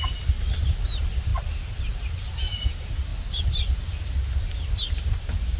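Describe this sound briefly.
Young Cornish cross chickens cheeping, short high calls coming a few at a time through the whole stretch, with a few sharp taps, over a steady low rumble.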